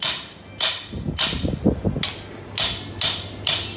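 Hammer blows on a steel drift against the rear axle trailing arm of a Peugeot 206, driving out a torsion bar: about eight sharp metal strikes at roughly two a second.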